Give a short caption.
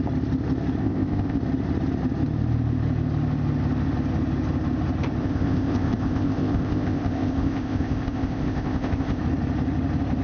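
Excavator engine running steadily at an even speed, with a dense low pulse.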